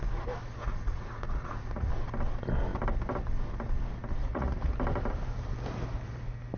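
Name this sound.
paintbrush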